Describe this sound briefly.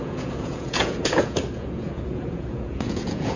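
Paper pastry boxes being handled and opened.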